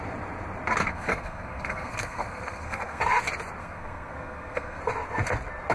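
A series of short plastic clicks and knocks from a pickup truck's dashboard glove box as it is opened and its lid handled, with the sharpest two close together near the end.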